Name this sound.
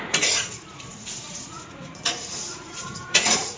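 spatula in wok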